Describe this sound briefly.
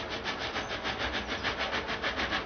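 Industrial steam tank engine working hard up a steep gradient as it approaches.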